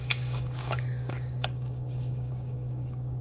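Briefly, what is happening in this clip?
A metal fork scraping and ticking in a ceramic mixing bowl of flour, a few light strokes, over a steady low hum.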